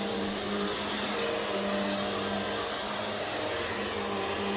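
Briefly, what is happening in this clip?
Upright vacuum cleaner running on carpet with no debris being picked up: a steady motor drone with a thin high whine on top.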